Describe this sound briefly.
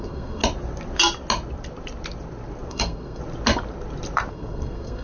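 Steel spoon clinking and scraping against the side of a metal pot while stirring chunks of cooked pumpkin in liquid, with about a dozen irregular sharp clinks.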